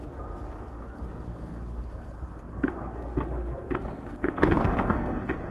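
Fireworks going off: a steady low rumble of shell bursts, then sharp bangs and crackling from about two and a half seconds in. The loudest burst comes about four and a half seconds in and dies away.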